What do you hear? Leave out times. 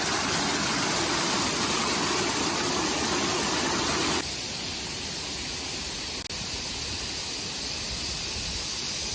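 Steady hissing outdoor ambience with no single clear source.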